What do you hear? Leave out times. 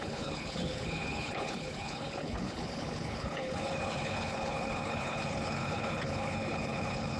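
JCB 3DX backhoe loader's diesel engine running under load while the backhoe arm digs.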